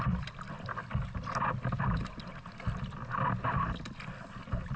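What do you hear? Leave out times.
Kayak paddling.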